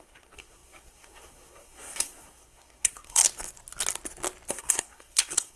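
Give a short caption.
Close-miked eating: biting and crunching through the shell of raw crab marinated in spicy sauce (yangnyeom-gejang), with chewing between bites.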